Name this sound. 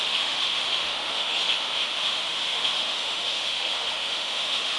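rain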